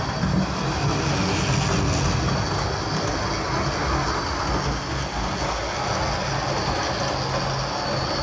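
Model trains running on the layout track: the steady whir of small electric motors with wheels rolling on the rails.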